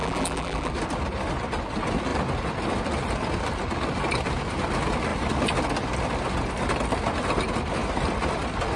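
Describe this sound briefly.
Steady rain on the roof of a parked car, heard from inside the cabin, with a few sharper clicks of single drops.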